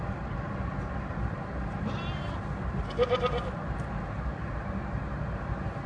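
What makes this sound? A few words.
goat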